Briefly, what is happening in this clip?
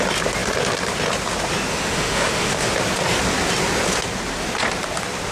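A beekeeper smoking an open beehive with a bellows smoker.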